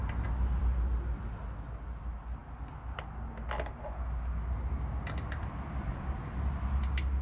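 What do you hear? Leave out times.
Metal roller drive chain being handled and laid out, its links clinking in many short, irregular clicks.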